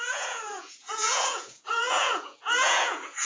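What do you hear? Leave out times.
Newborn baby crying hard in a run of short, arching wails, one after another with quick gasps for breath between them.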